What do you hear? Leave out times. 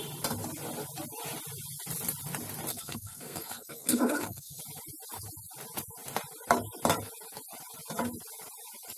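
Sabudana pakoras deep-frying in a kadai of oil, a steady sizzle, with a metal slotted spatula clicking and scraping against the pan as the fritters are turned.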